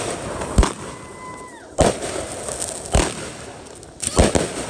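Consumer aerial fireworks bursting overhead: a string of sharp bangs about one a second, with a quick double bang near the end.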